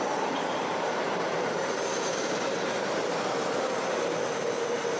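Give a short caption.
Small electric drive motors and gearboxes of radio-controlled model tractors whining steadily as they pull tillage implements through soil, the pitch drifting a little with speed.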